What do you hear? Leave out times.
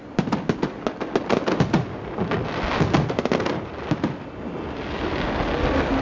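Aerial fireworks display.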